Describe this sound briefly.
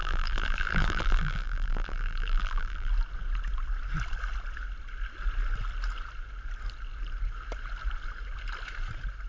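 Stream water rushing and gurgling around a camera held half in the water at the surface, with a steady low rumble; it swells and fades as the camera dips and rises.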